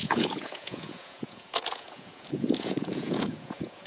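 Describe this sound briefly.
Hands working in wet mud and small stones.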